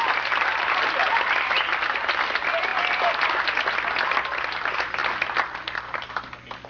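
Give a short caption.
A roomful of guests applauding, with a few voices calling out over the clapping.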